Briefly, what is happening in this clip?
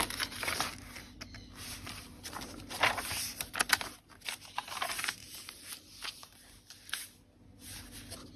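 Paper pages of a handmade journal rustling and crinkling as they are turned and handled, in short irregular bursts of paper noise.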